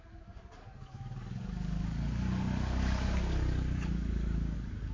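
A small motorcycle passing close by, its engine building up, loudest about three seconds in, then fading away.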